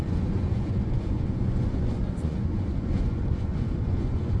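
Steady low rumble of tyre and wind noise inside a car cabin cruising at high motorway speed, around 140–160 km/h.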